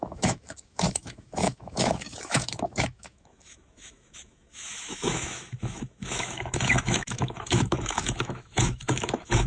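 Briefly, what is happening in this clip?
Slime being squeezed, poked and pressed by hand, giving dense runs of sticky clicks, pops and squelches. The texture changes abruptly a few times as one batch of slime gives way to another.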